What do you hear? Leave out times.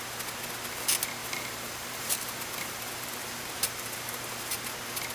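Pencil scratching on paper in short, irregular strokes, over a faint steady low hum.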